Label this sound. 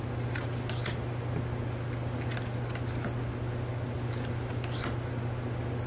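photo cards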